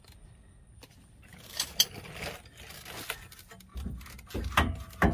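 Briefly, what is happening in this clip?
2012 Ford F-350 rear brake caliper being worked off its rotor by hand, its metal clicking and clunking.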